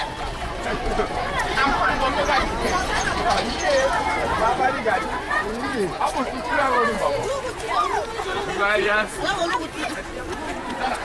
Urban Centre, Binga, Zimbabwe - Women's March to Freedom Square
recordings from the first public celebration of International Women’s Day at Binga’s urban centre convened by the Ministry of Women Affairs Zimbabwe